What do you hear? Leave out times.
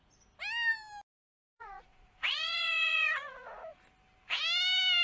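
Domestic cat meowing: a few short meows.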